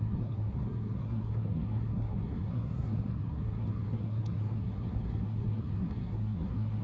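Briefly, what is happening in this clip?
Steady cabin noise inside an Embraer E175 airliner on approach with its landing gear down: the rush of its General Electric CF34 turbofans and the air over the fuselage as an even low rumble, with a faint steady hum on top.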